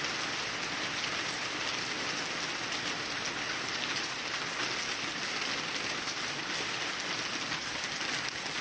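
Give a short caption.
Rain falling steadily on a wet paved street and pavement, a dense even hiss of drops.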